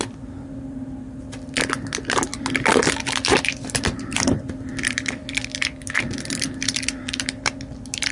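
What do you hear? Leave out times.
Crinkly packaging of a blind-bag pencil-topper toy being torn and crumpled open by hand, a wrapper that is hard to open.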